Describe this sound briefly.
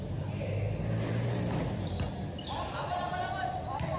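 A volleyball being struck during a rally: several sharp slaps.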